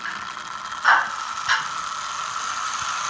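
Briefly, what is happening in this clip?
Märklin V188 HO-scale model diesel locomotive pulling a long train of wagons over sectional track.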